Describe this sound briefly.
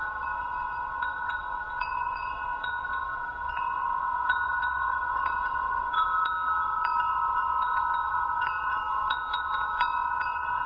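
Chimes ringing: several long held tones overlap, with short higher plinks scattered over them.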